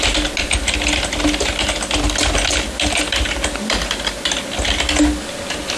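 Typing on a computer keyboard: a quick, irregular run of keystrokes that stops about five seconds in.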